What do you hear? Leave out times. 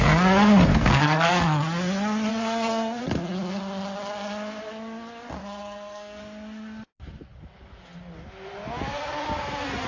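WRC Rally1 cars at full throttle on a gravel stage, their turbocharged four-cylinder engines revving up and dropping repeatedly through gearshifts as they approach and pass.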